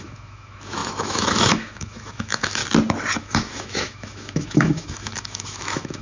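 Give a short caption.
Scissors slitting the packing tape on a cardboard shipping box.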